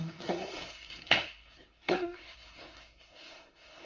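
A rolled paper wall calendar being handled and unrolled: paper rustling, with two sharp taps about a second and two seconds in.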